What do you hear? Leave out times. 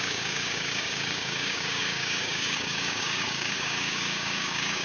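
Small gasoline engine of a 1989 Troy-Bilt Pony rear-tine rototiller running steadily under load as the tines churn through garden soil.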